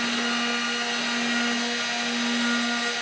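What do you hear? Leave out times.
Combination belt and disc sander running with a steady hum, grinding the sharp tips off small screws held in pliers.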